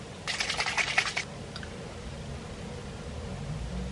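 Plastic twist cap of a small juice-shot bottle being twisted open: a quick run of sharp clicks lasting about a second as the seal ratchets, followed by a couple of faint ticks.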